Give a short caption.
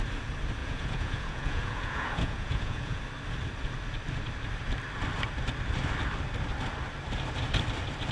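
Wind buffeting the microphone on a moving motorcycle, over the running engine and tyre noise of a Yamaha FZ-07 parallel-twin riding at road speed.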